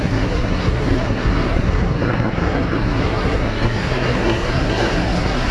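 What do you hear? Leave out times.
Airflow rushing over the microphone of a camera riding on a model glider in flight: a loud, steady wind rush with no engine tone.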